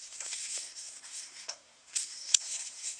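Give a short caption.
Paper insert and cardboard packaging rustling and crinkling as they are handled, in uneven spells, with scattered light clicks and taps.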